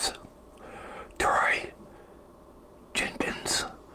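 A man whispering close to the microphone in three short breathy phrases, with pauses between them.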